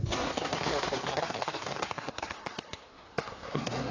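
Sky shot fireworks going off: a dense, rapid run of cracks and bangs lasting about three seconds, thinning to a few scattered cracks near the end.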